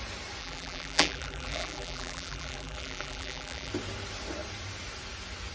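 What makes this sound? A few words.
frying food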